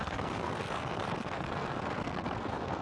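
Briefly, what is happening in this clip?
Onboard sound of a single-seater race car at speed: the engine running hard under heavy wind rush buffeting the camera microphone.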